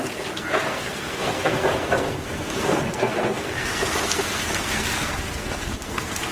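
Wind buffeting a camcorder's built-in microphone, a rumbling hiss that swells and eases, over steady waterfront noise.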